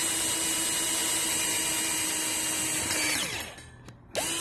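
Electric drill running steadily as it bores a hole through the sculpture's sheet-steel head. A little past three seconds in it is released and its pitch falls as it spins down. It starts up again near the end.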